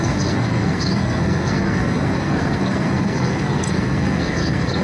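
Small birds chirping, many short high chirps through the whole stretch, over a steady low background rumble.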